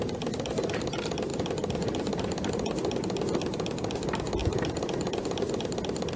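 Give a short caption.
A 2-inch-scale live-steam Shay locomotive running under steam: its geared engine chuffs and clatters in a rapid, steady beat.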